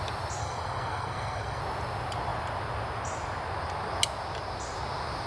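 Steady low outdoor rumble with faint high insect chirps, and a single sharp click about three and a half seconds in as a small S-biner clip is hooked onto the bow.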